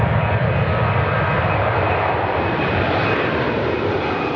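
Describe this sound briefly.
Boeing 737's twin turbofan engines at takeoff power as the airliner rolls and climbs past overhead, with a steady high whine over the jet noise.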